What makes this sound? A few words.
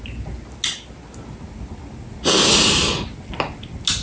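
breathing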